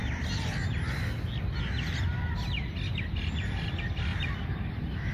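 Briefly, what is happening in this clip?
Many birds chirping and calling in quick short notes, over a steady low rumble.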